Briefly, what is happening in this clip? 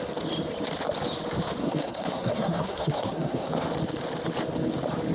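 Red leaf lettuce leaves rustling, snapping and crinkling as they are cut with a knife and gathered by hand, a run of light crackles and clicks.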